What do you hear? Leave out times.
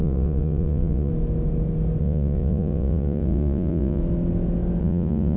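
2014 Suzuki Swift Sport's 1.6-litre four-cylinder engine pulling hard under throttle through long climbs in pitch.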